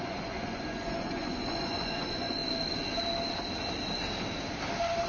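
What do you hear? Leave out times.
Freight train of boxcars climbing a curving grade, its wheels squealing on the curve in steady high tones over the rumble and clatter of the wagons.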